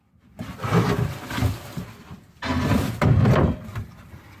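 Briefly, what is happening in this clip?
Wooden boards knocking and thudding as they are handled and laid across attic joists.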